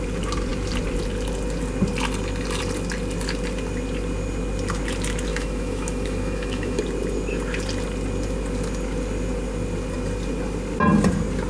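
Sugar syrup poured from a pan over apple pieces in a glass dish, trickling and dripping faintly over a steady low hum. About ten and a half seconds in come three sharp knocks, the loudest sounds.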